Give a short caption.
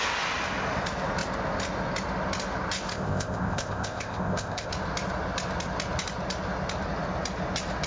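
GE AC45CCTE diesel-electric locomotive standing with its engine running steadily, a low hum throughout.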